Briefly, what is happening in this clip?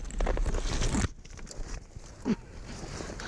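Wind rumbling on the microphone, with rustling of dry reeds and light splashing as a pike is handled in the shallows. A short groan of pain comes a little past the midpoint.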